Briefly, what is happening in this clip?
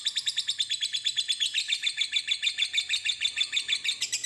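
Lovebird giving a long ngekek.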